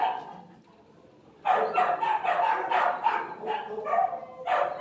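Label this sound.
dog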